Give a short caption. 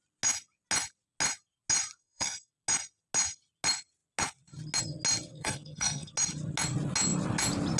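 Hand hammer forging a red-hot knife blade on a small steel anvil.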